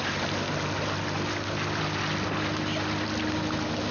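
Sea-Doo 3D personal watercraft running at a steady engine speed as it circles on the water, with an even hum and the hiss of its wash.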